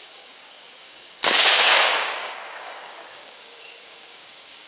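A single shot from a 300 Blackout AR-style rifle firing a powder-coated 155-grain cast lead bullet, about one and a half seconds in. The report rings out and fades over about a second.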